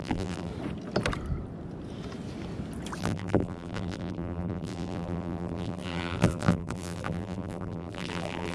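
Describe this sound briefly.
Steady wind and water noise around a kayak on the open ocean. A handful of sharp knocks and clunks come from gear being handled against the hull.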